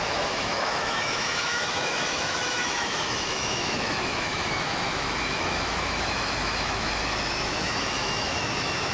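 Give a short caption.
Handheld electric rotary polisher running with its foam pad on a car's paint. Its motor gives a steady whine over a rushing noise, and the pitch slowly wavers up and down as the load on the pad changes.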